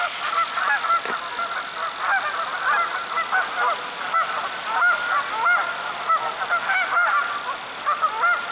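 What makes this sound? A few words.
bird flock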